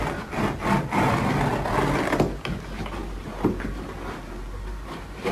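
Carpet being cut into strips with a sharp blade drawn along a marked line: a scratchy rasping as it slices through the backing, louder in the first half and fainter after.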